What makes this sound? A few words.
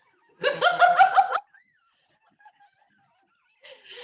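laughter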